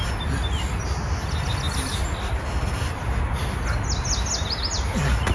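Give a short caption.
Small birds chirping in short runs of quick high notes, over a steady low rumble.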